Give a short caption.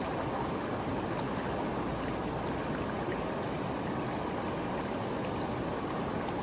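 Shallow, fast-flowing river rushing over stones and gravel close by: a loud, steady, unbroken rush of water.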